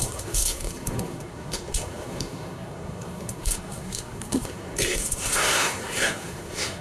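Light metallic clicks and rattles of a metal sheet pan being set onto a wall-oven rack, with a longer rattling slide of the pan on the rack about five seconds in.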